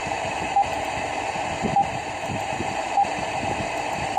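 Four short, high beeps evenly spaced about 1.2 seconds apart over a steady hum and hiss: an alarm beeping from an engine-room simulator console.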